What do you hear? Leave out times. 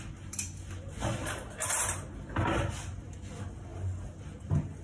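Ceramic mugs and dishes being handled and put away: a series of separate knocks and clinks, about five louder ones, as they are set down on the counter and shelf.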